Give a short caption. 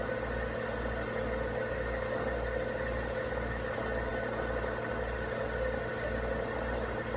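A tow truck's engine running steadily during a winch recovery.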